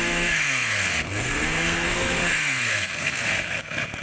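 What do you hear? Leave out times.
Kioritz 26 cc two-stroke brush cutter engine running.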